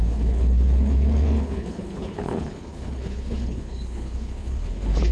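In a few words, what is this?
garbage truck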